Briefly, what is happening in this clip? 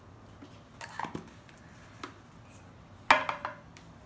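Aerosol can of shaving foam spraying into a stainless steel mixing bowl.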